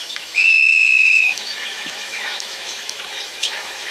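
Umpire's whistle blown once: a single steady, high-pitched blast lasting about a second, starting about half a second in.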